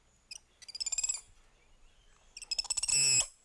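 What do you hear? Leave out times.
Spider monkeys calling.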